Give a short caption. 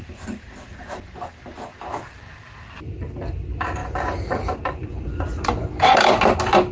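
Clunks, knocks, scrapes and rubbing of hard plastic and metal telescope-base parts being handled as the azimuth drive housing is unscrewed and opened.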